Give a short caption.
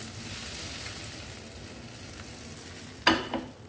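Wheat-flour, egg and milk batter sizzling as it drips through the holes of a steel bowl onto a hot nonstick frying pan, the sizzle slowly dying down.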